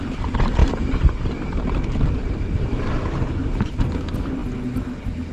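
Mountain bike being ridden over a rough dirt trail: steady rolling and tyre noise with frequent knocks and rattles as the bike goes over bumps.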